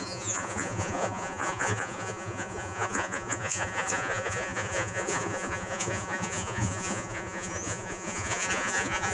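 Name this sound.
dog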